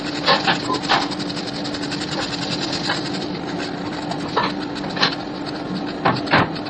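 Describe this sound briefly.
Pitt pencil scratching across drawing paper in short, quick, irregular strokes as hair and features are hatched in, over a steady low hum.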